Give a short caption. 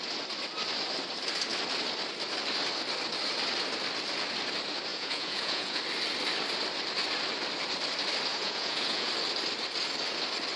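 Empty grain hopper wagons of a metre-gauge freight train rolling past: a loud, steady rushing noise of steel wheels on the rails.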